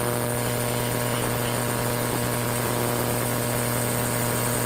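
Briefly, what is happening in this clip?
Steady electrical hum, one unchanging pitch with overtones, with a few faint scattered ticks.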